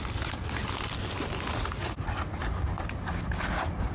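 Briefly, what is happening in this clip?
Clear plastic film crinkling and rustling as it is pulled off a disposable foil barbecue tray, in irregular bursts with scattered sharp clicks and taps from handling the tray.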